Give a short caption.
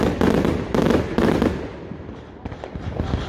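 Fireworks going off: volleys of rapid, sharp bangs and crackles from shells bursting overhead, with short lulls of hiss between the volleys.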